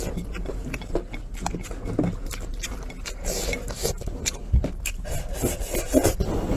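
A person slurping noodles and chewing with their mouth close to the microphone: a run of short, wet slurps and smacks.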